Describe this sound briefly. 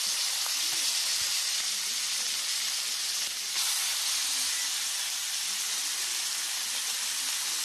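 Raw chicken breast pieces sizzling steadily as they fry in hot melted butter in a pan, with a few faint clicks as pieces are handled.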